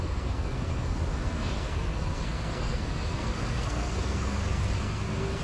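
Steady low rumble of road traffic with faint voices behind it.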